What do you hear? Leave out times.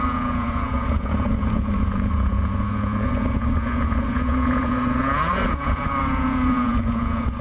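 Racing kart engine heard from on board at racing speed, its pitch falling and climbing again several times as the throttle comes off and on through the corners, over a steady low rumble.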